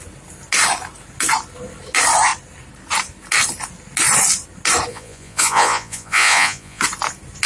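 A metal spoon scraping around a pan while stirring thick tamarind and jaggery chutney, in short, unevenly spaced strokes, roughly two a second.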